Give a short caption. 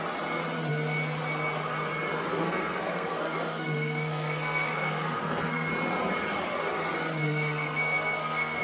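Royal commercial upright vacuum running over carpet with a steady, high-pitched screaming whine.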